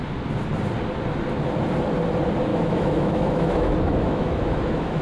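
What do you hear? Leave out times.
Hokuso Railway Type 9100 electric train running at speed, heard from inside the car: a steady rumble of wheels on rail.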